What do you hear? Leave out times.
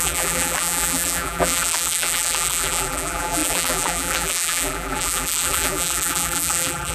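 Scissors cutting open a parcel's black plastic wrapping: irregular crinkling and rustling of the plastic with sharp crackles and snips.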